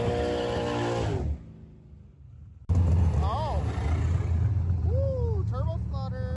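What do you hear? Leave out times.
Car engines revving hard during burnouts, in several short cuts with brief breaks between them; the revs climb and hold.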